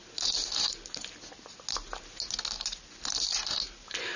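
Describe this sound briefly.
Long fingernails tapping and scratching on a camera lens: fast, irregular crisp clicks and scrapes with a few short pauses.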